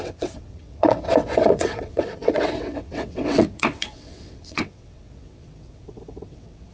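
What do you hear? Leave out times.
Handling noise: a black cardboard sunglasses box and its lid being closed and set on a wooden tabletop.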